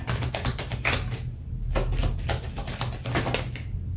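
Tarot cards being shuffled in the hands: a quick, irregular run of faint clicks and flicks, thinning briefly in the middle.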